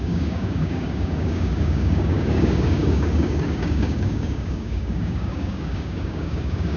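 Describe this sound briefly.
CN freight train's cars rolling past close by.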